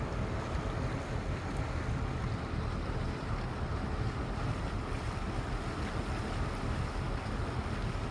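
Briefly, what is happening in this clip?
Wind buffeting the camera microphone over the rush of water past a moving boat.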